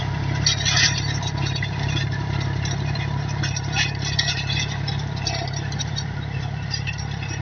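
Tractor engine running steadily as it pulls a disc bed-former through dry, stony soil, with rattling and clinking from the implement and the stones. The sound grows slightly fainter as the tractor moves away.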